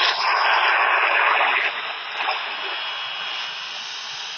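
Shortwave static and hiss from a County Comm GP-5DSP portable radio on its whip antenna, tuned to WBCQ on 7490 kHz. The station is very weak, buried in interference from a nearby computer. The noise is loudest for the first two seconds, then eases a little as the radio is turned to null the interference.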